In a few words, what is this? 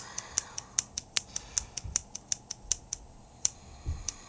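switch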